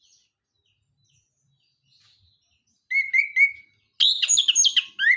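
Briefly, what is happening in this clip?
Chestnut-capped thrush (anis kembang) singing.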